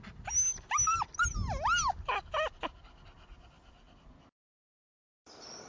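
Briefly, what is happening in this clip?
A Steller's sea eagle calling.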